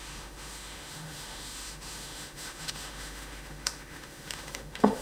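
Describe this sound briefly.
A cloth rubbing boiled linseed oil into a wooden plane handle, over a low steady hum.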